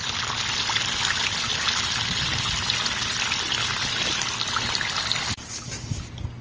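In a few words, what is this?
water discharge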